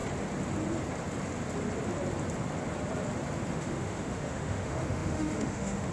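Steady rain falling on pavement and parked cars, an even hiss with a few faint drop ticks.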